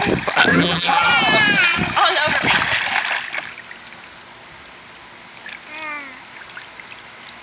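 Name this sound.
water splashing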